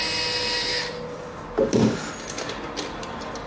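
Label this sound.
cordless screwdriver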